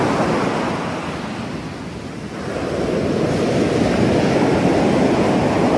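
Ocean surf: waves washing in a steady rush that eases off about one and a half seconds in, then swells back as the next wave comes in.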